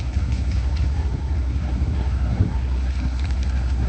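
Steady low rumble of a large motor yacht's engines running at low power while it manoeuvres to dock.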